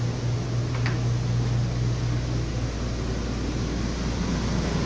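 Rooftop air conditioners running together: a steady whoosh of fans with a low hum that drops away about two and a half seconds in. They are running on the inverter off the battery bank.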